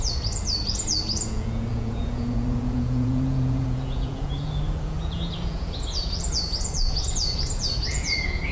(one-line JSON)
{"title": "Quaix-en-Chartreuse, France - Quiet wood", "date": "2017-03-30 17:30:00", "description": "Very quiet ambiance in the woods, birds singing and a lot of soothing silence.", "latitude": "45.24", "longitude": "5.74", "altitude": "829", "timezone": "Europe/Paris"}